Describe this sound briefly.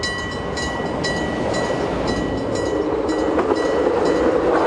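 Electric-bell (denshō-type) level-crossing bell rung by a hammer in a fast, even run of strikes. Its ring is steady throughout.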